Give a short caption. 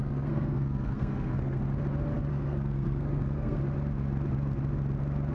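Boat's outboard motor running steadily at low speed, a constant low hum.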